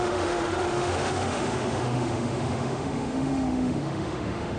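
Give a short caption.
A pack of dirt-track stock cars running together, engines revving up as the field accelerates.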